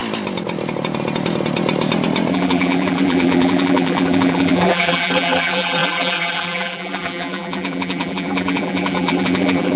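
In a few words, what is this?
chainsaw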